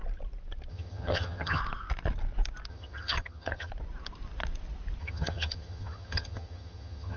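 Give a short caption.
Water sloshing and gurgling around a camera held at the surface, dipping in and out of the water, with scattered sharp clicks and knocks over a steady low rumble.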